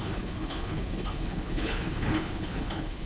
Having recorded the church clock chiming from the outside ... what did it sound like from the inside ..? wall clock ticking and chiming ... church clock chiming ... voices ... the heating system knocking ... lavalier mics clipped to a sandwich box lid ...
Whitby, UK